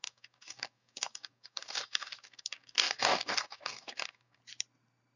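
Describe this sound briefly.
A trading-card pack wrapper being torn open and crinkled by hand.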